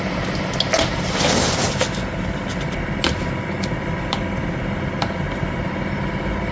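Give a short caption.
Kitchen handling sounds over a steady low hum.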